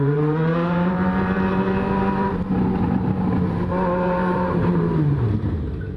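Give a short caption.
Yamaha motorcycle at steady highway speed: heavy wind rush over the helmet-camera microphone, with the engine holding one steady note and a few brief whooshes.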